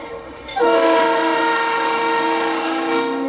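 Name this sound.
train horn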